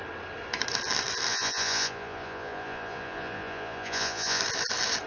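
Wire-feed (MIG) welder laying two short tack welds, each about a second of crackling sizzle that starts and stops sharply, the second about four seconds in.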